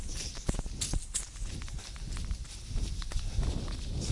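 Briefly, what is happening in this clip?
A runner's footsteps on a grassy, muddy trail, a steady run of footfalls picked up by a body-worn camera.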